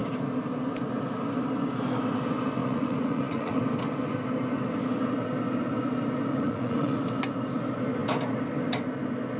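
Steady hum of the Pit Boss pellet grill's fan running, with several light metallic clicks as metal tongs handle the grate and an aluminium sheet pan while the pork chops are lifted off.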